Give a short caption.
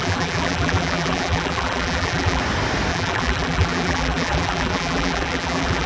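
Rocky creek rushing over rapids below a waterfall: a steady, unbroken wash of white water.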